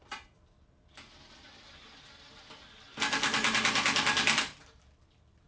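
A few light clicks, then a faint hiss, then a loud, even rattle of about nine pulses a second lasting about a second and a half, from a tool or device being worked in a garage shop.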